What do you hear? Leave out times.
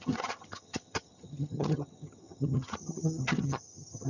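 Insects, crickets or cicadas, chirring steadily at a high pitch, with scattered sharp knocks and clicks throughout.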